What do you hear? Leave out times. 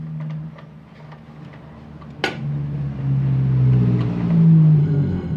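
A motor vehicle engine running.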